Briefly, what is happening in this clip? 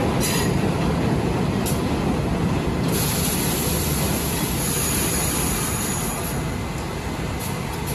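MTA work train of diesel-electric locomotives (R47 and R156) running through an elevated subway station without stopping.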